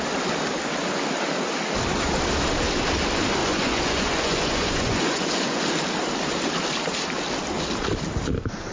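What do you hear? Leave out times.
Shallow, fast river rushing over stones close to the microphone: a steady, loud rush of water, with wind buffeting the microphone at times.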